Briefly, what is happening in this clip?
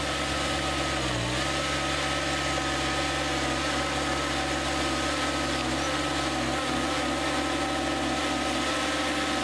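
Diesel engine of a Shantui crawler bulldozer running steadily while the dozer pushes dirt, its pitch dipping briefly a few times as the load changes.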